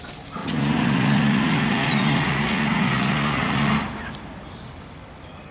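A small engine running at a steady speed for about three seconds, starting and stopping abruptly, with short bird chirps.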